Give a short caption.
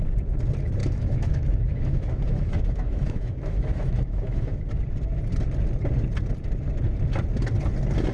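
Cavalier driven hard on a loose gravel rallycross course, heard from inside the cabin: a constant low rumble of engine and tyres on gravel, with stones pelting the underside and wheel wells as a steady stream of clicks and crackles.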